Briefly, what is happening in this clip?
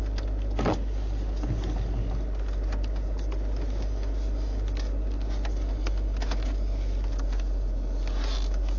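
Audi ACE engine idling steadily after a cold start, a constant low hum heard from inside the car.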